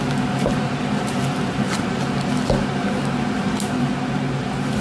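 Slime being squeezed and kneaded by hand in a plastic tub: soft squishing with scattered small clicks and one sharper, louder click a little past halfway, over a steady low hum.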